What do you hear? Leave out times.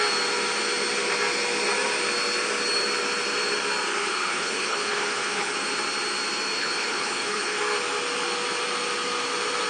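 Vacuum cleaner running steadily, a continuous rush of air with a constant high motor whine.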